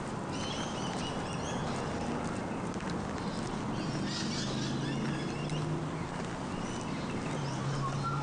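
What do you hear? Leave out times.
Several birds calling and chirping, over steady footsteps of someone walking a bush track.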